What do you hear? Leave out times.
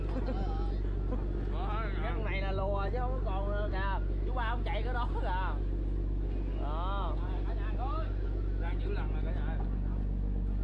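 Fishing boat's diesel engine running with a steady low hum, with several voices talking over it.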